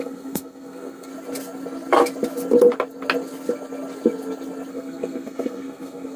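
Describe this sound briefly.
A steady machine hum, with scattered clicks and knocks from a gloved hand handling a Glock 17 Gen5 pistol and its recoil spring guide rod on a bench mat.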